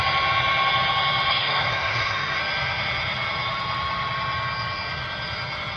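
Model train of a Union Pacific SD70M diesel locomotive and coal hoppers running past on the track, a steady whine with a low rumble that fades slowly as the train moves away.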